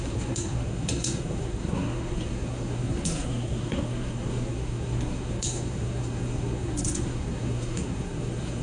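Scattered light clicks and taps of carbon-fibre frame plates and arms knocking together as an arm is fitted into a drone racing frame, over a steady low electrical hum.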